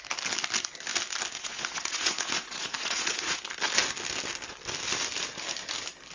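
Clear plastic bags of diamond-painting drills crinkling and rustling as they are handled and pulled from the kit, in an irregular run of crackles.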